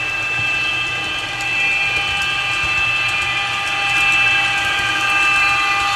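Electric-mode sound from the DCC sound decoder of an N scale NJ Transit ALP-45DP model locomotive: a steady whine of several high tones from the electric traction sound, played through the model's tiny speaker. It grows louder near the end as the locomotive runs toward the microphone.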